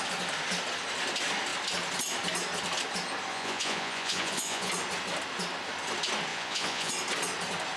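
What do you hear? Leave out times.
MZ-400ED filling, capping and labelling monoblock running while filling vials: a steady mechanical din with frequent irregular clicks and clinks of glass vials moving on the rotary indexing table, over a faint low hum.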